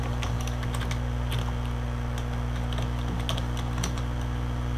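Computer keyboard keys clicking in an irregular run of keystrokes as a line of text is typed, over a steady low electrical hum.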